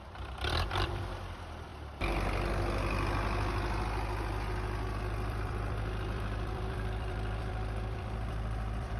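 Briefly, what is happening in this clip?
Belarus tractor's diesel engine running steadily while pulling a seed drill.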